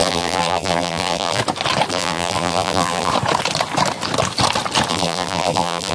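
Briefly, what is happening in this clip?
Hooves of a line of saddled mules walking on a rocky dirt trail, an irregular, overlapping clip-clop of many hoof strikes as the animals pass one after another.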